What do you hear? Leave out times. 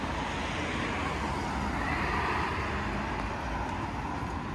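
Street traffic noise with a vehicle passing by.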